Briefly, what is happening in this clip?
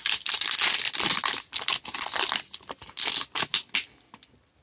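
Plastic wrapper of a 2018 Topps Series One baseball card pack being torn open and crinkled by hand.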